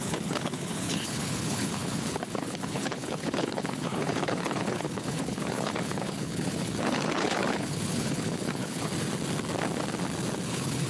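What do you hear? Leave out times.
Helicopter cabin noise in flight: the engine and rotor make a loud, steady drone with a fast, even beat.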